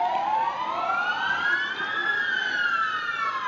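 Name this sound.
police siren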